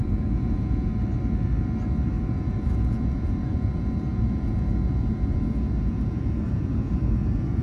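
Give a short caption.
Boeing 737-800's CFM56-7B turbofan engines at takeoff thrust, heard from inside the cabin beside the wing: a loud, steady low rumble with several high steady whining tones over it, through the takeoff roll and on into the climb after liftoff.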